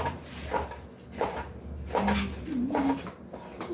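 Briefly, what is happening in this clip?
A kitchen knife slicing a green pepper into rings on a plastic cutting board.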